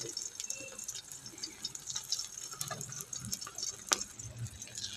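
Egg omelette batter frying in hot ghee on a tawa: a faint sizzle with scattered small crackling pops.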